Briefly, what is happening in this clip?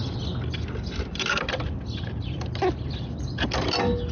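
Small birds chirping in the background, with scattered sharp clicks and scratches throughout.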